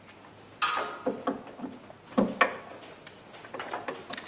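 Clinks and knocks of metal tools and parts: a sharp clank about a second in that rings briefly, two more knocks a little past halfway, then lighter ticks.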